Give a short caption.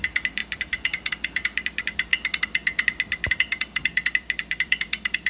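Relays on an eight-channel DMX relay output board clicking on and off as a programmed sequence steps through the outputs.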